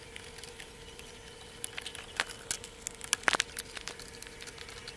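Scattered light clicks and rustling as a laser-cut 3 mm plywood sheet is handled and its cut-out pieces are pressed, over a faint steady hum.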